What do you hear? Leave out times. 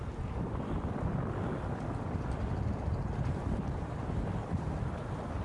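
Wind buffeting the microphone of a bike-mounted camera while the mountain bike rolls along paved road, with a steady low rumble of tyre and road noise.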